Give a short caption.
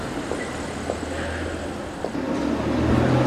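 A Konstal 105N-type tram runs along street-embedded track past the camera.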